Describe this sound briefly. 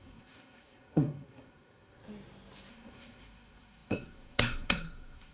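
Eggs cracked against a glass mixing bowl and opened into it: sharp taps on the glass in a few spaced pairs, with a brief crackle of shell being pulled apart and small ticks between.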